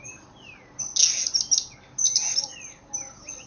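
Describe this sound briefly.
Blue-crowned hanging parrot (serindit) calling.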